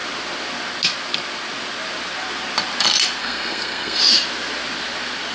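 Small sharp clicks and taps of plastic Lego pieces being handled, with one click about half a second in and a quick cluster of several about two and a half seconds in, followed by a brief soft rustle, over a steady background hiss.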